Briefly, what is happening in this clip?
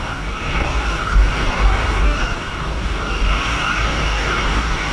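Motorbike engine running steadily while riding, with a fluctuating low wind rumble on the microphone.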